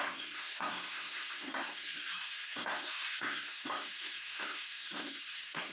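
Steel spoon stirring pieces of parwal (pointed gourd) in a metal pan, scraping about twice a second over a steady sizzle of frying. The freshly added spice powders are being mixed into the frying vegetable.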